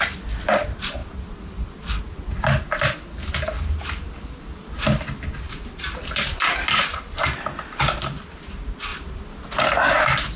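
Plastic trim tool scraping and clicking against the softened plastic edging and glass of a car's rear-view mirror as the mirror glass is prised out, in short, irregular ticks and scrapes that come thickest about halfway through.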